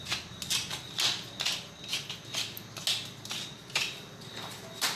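Wooden pepper mill being twisted by hand, grinding black peppercorns in a run of short, crunchy, ratcheting strokes at about two a second.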